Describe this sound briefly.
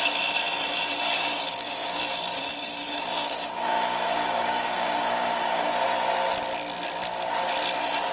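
Black & Decker 6-inch bench grinder with a 1/3 HP induction motor running steadily while the mushroomed end of a drawknife's rat-tail tang is ground off against the wheel.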